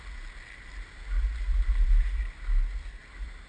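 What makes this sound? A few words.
wind noise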